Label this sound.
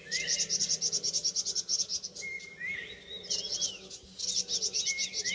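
birds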